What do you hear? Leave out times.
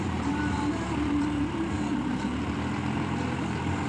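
New Holland 5510 tractor's diesel engine running steadily under load, with its rear-mounted rotavator churning through soil and banana plant debris.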